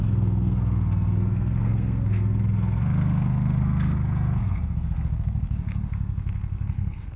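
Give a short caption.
Small quad bike's engine running hard under load, its pitch and strength shifting as the throttle changes, with scattered knocks and clatter.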